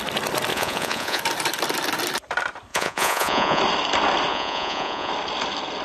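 Orange Dragon Ball replica balls rolling and rattling down a plastic rain-gutter run. After a brief break about two and a half seconds in, many glass marbles roll and click down a wooden pegboard slope.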